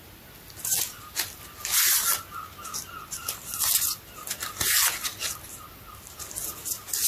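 Paper-and-foil wrappers of small stick-gum packets crinkling and rustling as they are handled, in several short bursts.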